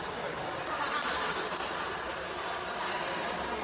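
A single sharp crack of a badminton racket striking a shuttlecock about a second in, followed by a lighter hit, with brief high squeaks of court shoes on the floor.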